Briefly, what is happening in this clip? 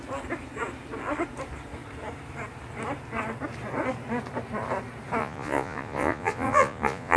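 English Mastiff puppies squeaking and whimpering.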